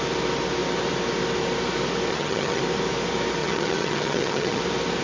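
Steady machine hum and hiss with no change in pitch or level, from an appliance running in the room.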